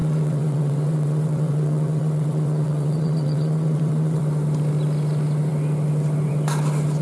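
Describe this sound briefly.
A steady low hum.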